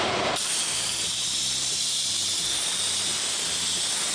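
Instant Pot Ultra's steam release valve venting during a quick pressure release: a loud, steady hiss of steam jetting out, which jumps up sharply about half a second in as the valve opens fully.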